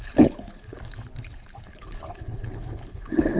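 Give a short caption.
Muffled underwater sound picked up by a camera below the surface of a thermal spring pool: a low steady rumble with scattered clicks and knocks.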